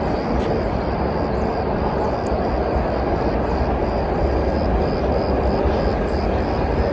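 Electric locomotive approaching along the track, a steady low rumble and hum that grows slightly louder.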